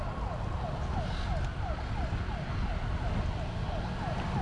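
Wind buffeting the microphone of a camera riding on a moving bicycle, with a siren sounding throughout in quick repeated falling chirps, about three or four a second.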